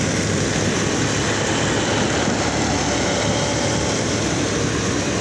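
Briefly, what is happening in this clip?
Steady traffic and road noise heard while riding an electric bike through city traffic, with the engines of nearby motorcycles and auto-rickshaws.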